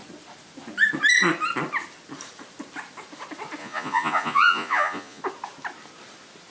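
Three-week-old Lhasa Apso puppies whimpering and squeaking in two short high-pitched bouts, the first about half a second in and the second around three and a half seconds in, over soft scuffling as they crawl on the blanket.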